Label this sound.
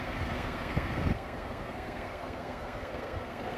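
truck engine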